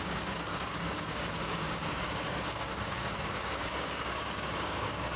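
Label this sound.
foam cutter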